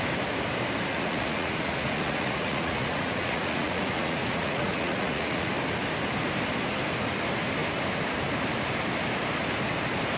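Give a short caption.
Whitewater rapids rushing over boulders.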